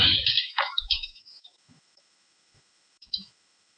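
A few computer mouse clicks in quick succession within the first second or so, and one faint click near the end.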